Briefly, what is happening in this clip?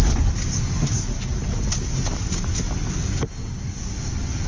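Steady low rumble of airliner boarding noise: aircraft air-conditioning and machinery heard from the jet bridge and cabin.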